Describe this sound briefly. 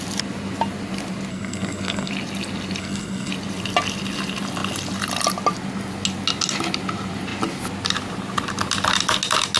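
Making an iced rose-milk drink in a glass.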